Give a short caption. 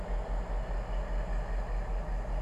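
Diesel engine of a yellow Class DR on-track maintenance machine running as it passes close by, with a steady whine over the engine note.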